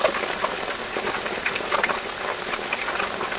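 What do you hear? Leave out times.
Batter-coated boneless chicken pieces frying in hot oil, a steady sizzle with fine crackling.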